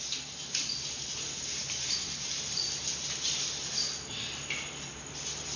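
A steady high-pitched insect trill, with short high chirps repeating about once a second. Faint rubbing and clicks come from the metal window grille being wiped.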